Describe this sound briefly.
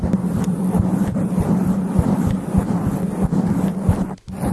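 Long fingernails scratching fast and hard on a microphone's foam sponge cover, a dense rough scratching with a deep rumble, broken by a few brief pauses.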